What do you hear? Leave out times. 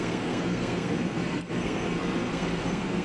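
Ship's engine-room machinery running: a loud, steady drone with a low hum.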